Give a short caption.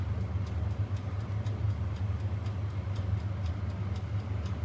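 Steady low machine hum.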